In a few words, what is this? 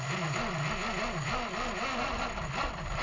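nitro RC engine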